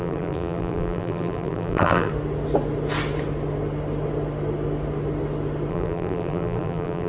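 Salt shaker shaken briefly, then one sharp knock about two seconds in as the shaker is set down on a hard surface, with a lighter click just after. A steady low hum runs underneath.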